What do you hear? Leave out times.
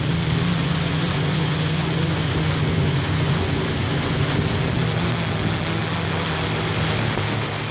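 S500 quadcopter's electric motors and propellers buzzing steadily, heard close from its on-board camera, with a thin high whine above the hum.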